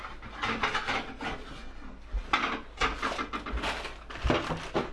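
Dishes and utensils clinking and clattering, a dense run of small irregular knocks and rattles.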